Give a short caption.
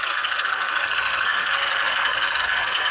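Model railway diesel locomotive running along the layout track with its wagons.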